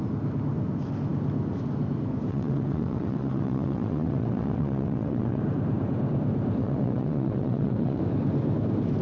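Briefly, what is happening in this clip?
GE C44-9W diesel-electric locomotives, with 16-cylinder GE 7FDL engines, running at the head of a double-stack container train: a steady low engine drone that grows gradually louder as the train approaches.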